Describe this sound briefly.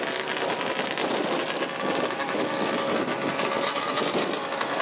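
Classic racing sidecar outfits' engines at high revs as they pass on the straight.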